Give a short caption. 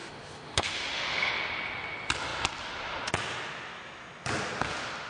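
Volleyball smacks in a gymnasium: about nine sharp hits of the ball, forearm passes and bounces on the hardwood floor, irregularly spaced with a couple in quick pairs. Each one rings out in a long hall echo.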